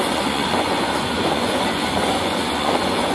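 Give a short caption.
Loaded BTPN oil tank wagons of a long freight train running past close by: a continuous heavy rumble and clatter of wheels on the rails.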